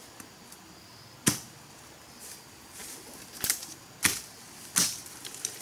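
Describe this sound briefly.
A knife blade hacking at thin saplings and branches.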